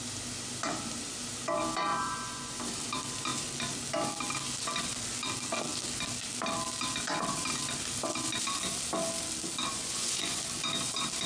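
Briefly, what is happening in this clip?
Diced onion frying in oil in a stainless steel pot, sizzling, while a wooden spatula scrapes and taps against the pot.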